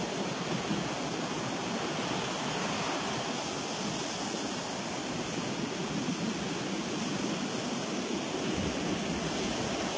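Steady, even rushing noise that holds at one level throughout, with no distinct events.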